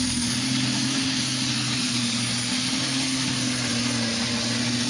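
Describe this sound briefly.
Pulling tractor's engine running flat out under full load as it drags the weight-transfer sled down the track, held at high, nearly steady revs.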